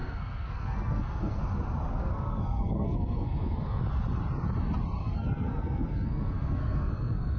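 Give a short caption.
Steady wind rumble buffeting the microphone of a camera carried on a road bicycle while riding.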